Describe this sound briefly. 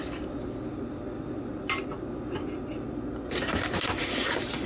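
Crinkling of a foil coffee bag and a metal spoon scraping and scooping ground coffee, in several bursts of rustling.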